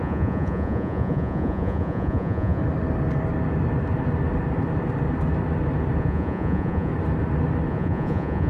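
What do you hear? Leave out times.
Airbus A320 jet engines and airflow heard from inside the passenger cabin in flight: a steady rushing noise with a steady hum of several fixed tones over it.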